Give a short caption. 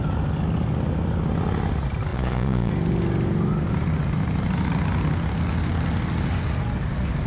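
Continuous low rumble of motorcycle engines.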